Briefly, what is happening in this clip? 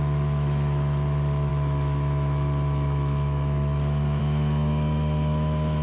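Yamaha 5-horsepower outboard motor running at full throttle.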